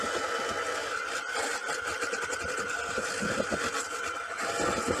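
Electric hand mixer running steadily with a constant motor whine, its beaters whipping egg yolks and sugar into a thick cream in a stainless steel bowl.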